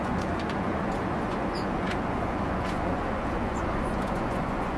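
Steady, even rushing cabin noise of a Boeing 777-200 with Pratt & Whitney engines in cruise, with a few faint light clicks.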